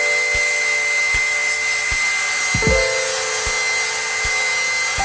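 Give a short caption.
Bench buffer's motor running with a steady high whine as wood is pressed against its spinning cloth buffing wheel.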